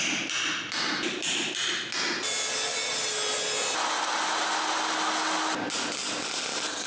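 About six sharp hammer blows on the steel head of a rusty sledgehammer, which is clamped in a vise with the split remains of its old wooden handle. A power tool then runs steadily as a sanding disc grinds the rust off the head, and the grinding changes character a couple of times.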